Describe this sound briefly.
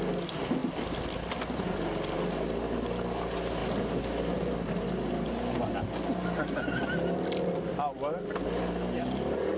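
Off-road 4x4's engine running under load as it drives through deep muddy water, with water washing over the windscreen.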